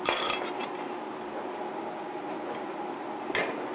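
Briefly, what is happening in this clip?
Pieces of scrap sheet steel clanking and scraping against each other as they are handled. There are a few sharp irregular knocks over continuous rustling noise.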